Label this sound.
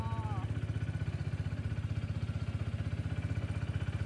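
boat engine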